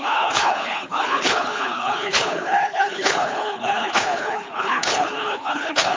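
A large crowd of men performing matam: bare-handed slaps on their chests struck together in a steady beat, about one strike a second. Between the strikes, men's voices chant together.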